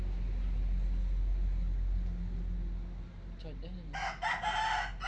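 A rooster crows once, loud and pitched, about three and a half seconds in, lasting under two seconds. A steady low hum runs underneath.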